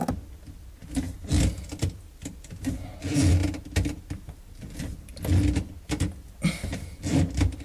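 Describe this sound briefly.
Plastic air admittance valve being screwed by hand onto a taped PVC fitting on a sink drain: fine scratchy clicks of the threads turning and the hand rubbing on the fitting.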